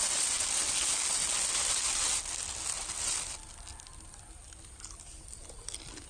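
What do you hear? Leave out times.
Thin plastic bags rustling and crinkling as they are handled and opened, in two long spells, with a single sharp knock between them.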